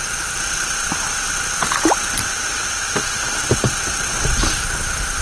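A pike splashing and thrashing as it is scooped into a landing net and lifted from the water, with small splashes and drips and low handling bumps, and one sharp click near the end, over the steady hiss and hum of the camera.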